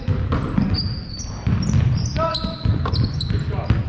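A basketball bouncing on a hardwood gym floor, with a series of short knocks echoing in the large hall, short high squeaks, and players shouting.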